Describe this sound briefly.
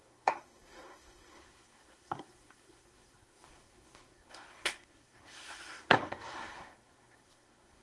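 Kitchen utensils and dishes being handled.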